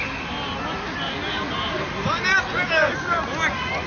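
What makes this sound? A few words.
whistle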